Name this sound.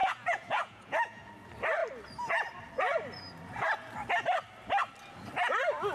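dog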